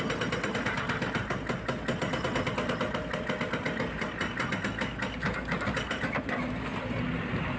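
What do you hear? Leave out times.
Doosan tracked excavator's diesel engine running under load while the excavator breaks into brick and concrete, with a fast, continuous clattering of demolition and falling rubble.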